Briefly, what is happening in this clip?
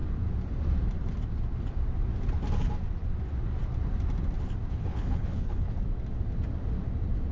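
Steady low drone inside the cab of a Mercedes Actros truck cruising at motorway speed: engine and tyre noise.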